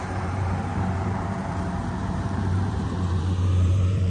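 Rice combine harvester running steadily, a low, even engine drone.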